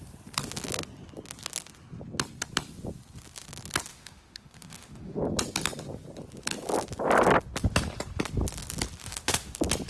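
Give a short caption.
Rantama ground firework going off.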